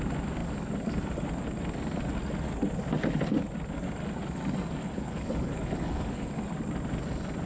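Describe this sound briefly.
A small fishing boat under way, its motor running as a steady low rumble with some wind on the microphone.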